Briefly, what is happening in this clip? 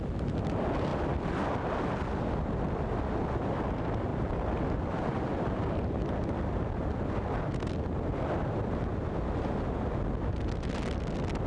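Loud, steady wind noise on a skydiver's camera microphone in freefall.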